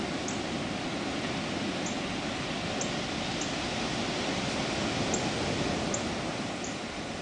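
Ocean surf breaking and washing over jagged black lava rocks: a steady dense rush of water noise. A short high chirp repeats about once a second over it.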